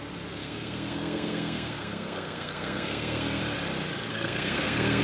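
Car engine running at low speed, its pitch drifting gently up and down as the car approaches, growing slowly louder.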